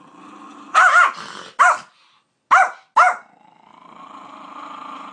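A small dog growling aggressively, breaking into five sharp barks, then settling into a long growl that grows louder.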